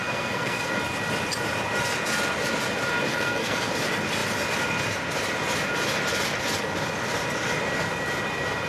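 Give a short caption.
Union Pacific double-stack container freight train rolling past at steady speed: a continuous rumble of railcars with wheel clatter over the rails and a steady high-pitched wheel squeal.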